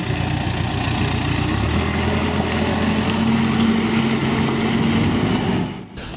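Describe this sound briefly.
Diesel engine of a Terex backhoe loader running steadily as the machine drives past on a dirt track.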